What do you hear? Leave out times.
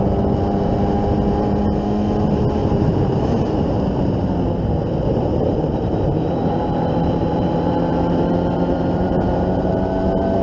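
Formula Ford 1600 race car's four-cylinder engine running hard at high revs, its pitch climbing slowly under acceleration and dropping suddenly at gear changes, with a falling slide as the driver lifts for a corner.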